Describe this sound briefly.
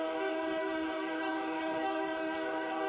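Horn of a Canadian Pacific GE AC4400CWM locomotive sounding a crossing sequence as it approaches: six blasts.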